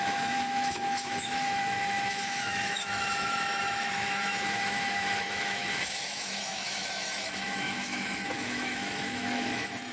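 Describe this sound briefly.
Automatic edge banding machine running.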